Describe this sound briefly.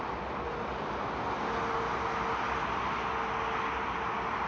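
Motorway traffic: a continuous rush of tyres and engines from cars and lorries passing at speed, swelling as heavier groups of vehicles go by.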